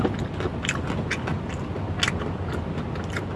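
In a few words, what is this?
chewing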